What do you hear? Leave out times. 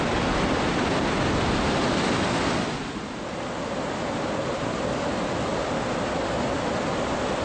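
Class IV whitewater rapid: a steady, loud rush of water churning over boulders.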